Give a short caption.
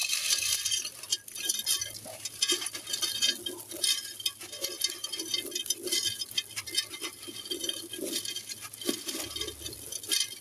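Dry, gritty sand-cement block crushed and crumbled by hand over a clay pot: dense crunching and crackling with grains pattering down.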